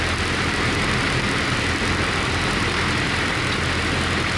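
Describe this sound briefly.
Light aircraft's piston engine and propeller running steadily at low power during taxi, heard from inside the cockpit.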